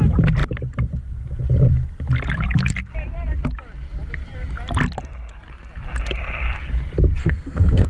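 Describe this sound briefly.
Sea water sloshing and splashing around a camera at the surface beside a boat's stern, with voices from the boat and several sharp knocks as the catch and gear come aboard.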